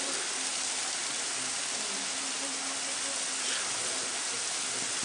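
Hemmed-In Hollow Falls, a tall waterfall, falling onto the rock and pool below as a steady, even hiss of water and spray.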